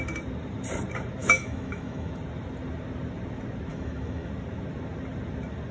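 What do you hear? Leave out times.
CNC paint-pen plotter running with a steady motor hum.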